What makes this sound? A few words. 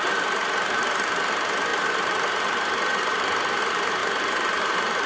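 machine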